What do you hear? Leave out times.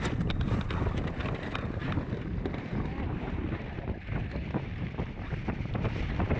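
Wind buffeting the microphone over water rushing and splashing against the hull of a Weta trimaran under sail, a steady rush broken by frequent short splashes and knocks.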